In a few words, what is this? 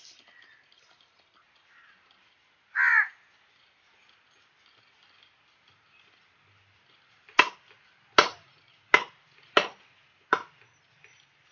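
water, cleaver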